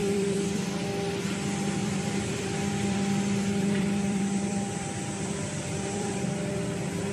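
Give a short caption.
Wood sawdust production line running: the hammer mill and its chip conveyor and cyclone fan make a steady, loud machine drone, a deep hum with a hiss of air and material over it.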